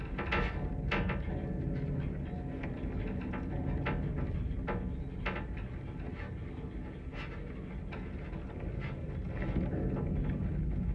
Troon, Camborne, Cornwall, UK - A Fence In The Wind
This recording uses two contact microphones to pick up the vibrations made by the wind passing over a metal wire fence. The weather wasn't overly windy, but enough to have an effect on the object. I used two Jrf contact microphones a Sound Devices Mixpre-D and a Tascam DR-100 to make my recording.
10 February 2016